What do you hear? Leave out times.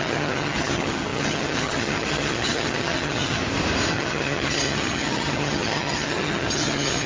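Double-stack intermodal container well cars of a freight train rolling past: a steady rumble of steel wheels on the rails, with irregular clicks and clanks as the wheels cross rail joints.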